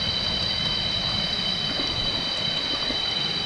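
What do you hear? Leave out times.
Stream water rushing over rocks and small cascades: a steady, rumbling rush with no let-up. A constant high-pitched drone runs on top of it.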